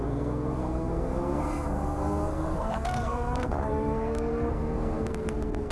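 KTM Duke 390 single-cylinder engine under hard acceleration, climbing in pitch through the gears with short dips at each shift, then holding and slowly easing off, over heavy wind rush. A string of sharp pops comes near the end.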